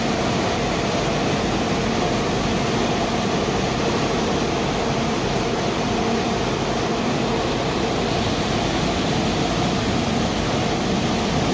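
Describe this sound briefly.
Waste-tire rubber powder production line running: grinding mills, blowers and electric motors make a loud, steady machine noise with a constant whine running through it.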